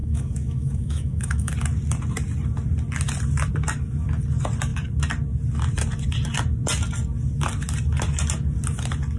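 A deck of tarot cards being shuffled by hand: an irregular run of quick card flicks and rustles, with one sharper snap about six and a half seconds in, over a steady low hum.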